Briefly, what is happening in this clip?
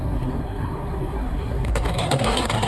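A car's engine and road noise, a steady low rumble.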